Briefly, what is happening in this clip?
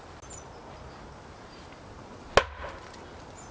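An axe chopping into a log standing on a chopping block.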